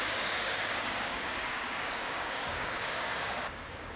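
A car passing close on an asphalt road: a steady rush of tyre and road noise that eases off slightly as the car goes by. Near the end it gives way to quieter, duller roadside traffic noise.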